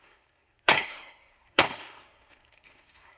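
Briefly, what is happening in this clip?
CZ Shadow 2 9mm pistol fired in fast strings.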